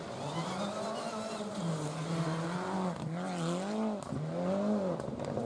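Rally car engine at full throttle on a gravel stage, the revs climbing and falling again and again with short lifts between gear changes, and a few sharp cracks near the end.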